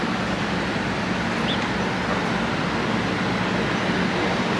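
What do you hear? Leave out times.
Steady outdoor background noise.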